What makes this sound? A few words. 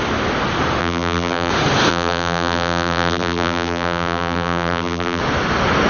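ocean surf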